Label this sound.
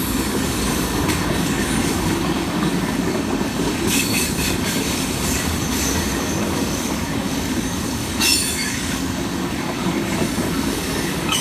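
freight train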